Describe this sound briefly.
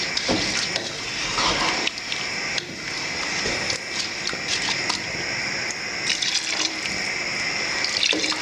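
Water being poured from a jug into a hot pot of rice and vegetables, with a steady liquid hiss and occasional knocks of a wooden spoon stirring in the pot.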